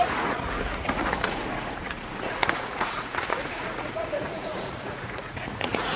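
Ice hockey play on an indoor rink: skate blades scraping the ice, with repeated sharp clacks of sticks and puck and players' shouts.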